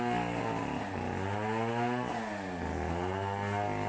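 Two-stroke chainsaw running hard, its engine note sagging and climbing back again several times, as when the chain bogs in wood and picks up speed.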